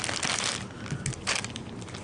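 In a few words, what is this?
plastic bag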